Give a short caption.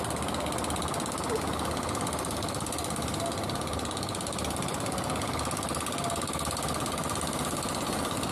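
Engines of motorised outrigger fishing boats running steadily under way, a continuous fast knocking drone with a steady hum.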